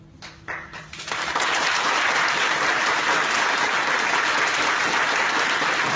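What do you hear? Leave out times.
Audience applauding.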